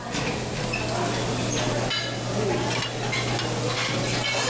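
Buffet dining-room ambience: a steady hiss of room noise and distant chatter, with plates and cutlery clinking a few times.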